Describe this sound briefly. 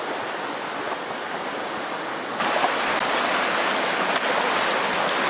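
Stream water rushing down a shallow rocky cascade of rapids, a steady rush of white water.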